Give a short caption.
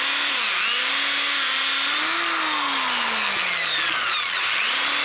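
Corded electric drill with a grinding stone bit grinding out a hole in a coconut shell, its whine rising and falling in pitch as the speed changes.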